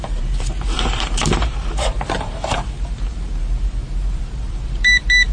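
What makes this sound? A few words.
multimeter beeper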